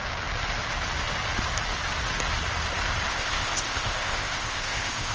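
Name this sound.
rain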